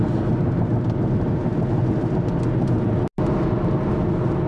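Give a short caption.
Steady road noise heard from inside a car's cabin at highway speed: engine and tyre drone with a constant low hum.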